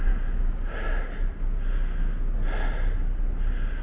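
A man breathing hard and fast, about one breath a second, out of breath from climbing a long flight of stairs.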